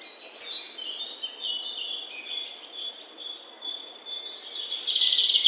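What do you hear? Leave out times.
Red-whiskered bulbul nestlings begging.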